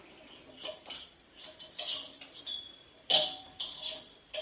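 Clothes hangers clicking and clinking on a clothes rail as garments are handled and taken down, a scatter of light clacks with the loudest about three seconds in.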